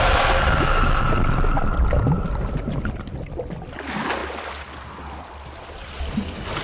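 Loud rushing, churning water from a plunge into a well. After about two seconds it fades into water sloshing and splashing at the surface.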